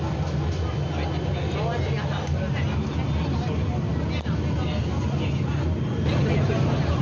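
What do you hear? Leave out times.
Peak Tram funicular car running along its track, heard from inside the cabin as a steady low rumble, with passengers chatting.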